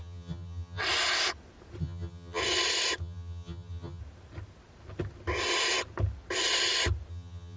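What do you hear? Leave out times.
Barn owl chicks giving their hissing, rasping begging calls, the 'snoring' of owlets asking for food.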